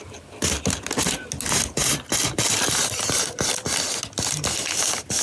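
Paper rustling and crinkling in irregular short bursts as the long printed paper backing strip from a Fruit Winders snack is unrolled and handled.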